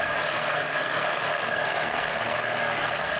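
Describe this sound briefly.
Electric jigsaw running continuously while cutting through a thick wooden plank, a steady high motor whine with the blade's rasp; the pitch wavers briefly a couple of times as the load on the blade changes.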